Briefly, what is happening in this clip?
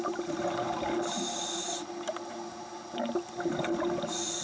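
Scuba diver breathing through a regulator underwater.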